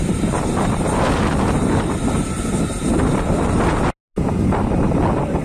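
Strong wind buffeting the microphone over the steady running of a fire truck's engine; the sound cuts out completely for a moment about three and a half seconds in.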